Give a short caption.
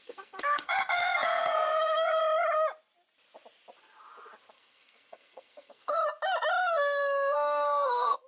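Roosters crowing.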